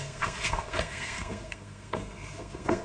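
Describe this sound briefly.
A long wooden ruler being handled and laid against a chalkboard: scattered light knocks and rustling.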